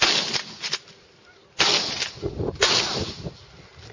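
Three shotgun shots at passing Canada geese, about a second and a half and then a second apart, each a sharp blast that trails off.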